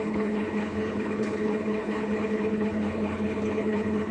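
Bar thread rolling machine running with a steady, even hum.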